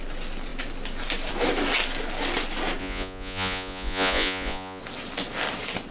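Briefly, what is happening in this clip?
Hands handling a trading-card hobby box on a table: scattered rustles, taps and knocks, with a few dull handling thumps.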